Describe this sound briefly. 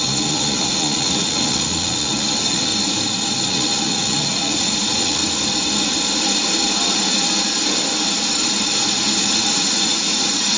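BR Standard Class 4 2-6-0 steam locomotive hissing steadily as steam escapes from its cylinder drain cocks while it stands.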